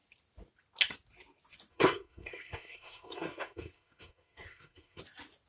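Mostly quiet, with a few faint, brief clicks and a short mouth sound from a child chewing oatmeal and moving at the table.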